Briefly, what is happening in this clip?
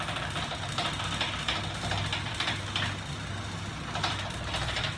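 Home-built magnet-and-flywheel 'ornithopter engine' rig running on its battery-driven electric motors: a steady low hum with fast clicking and rattling from its moving linkages.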